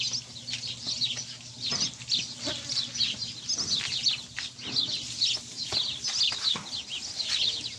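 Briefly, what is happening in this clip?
Many small birds chirping continuously, a dense run of short high chirps over a steady low hum.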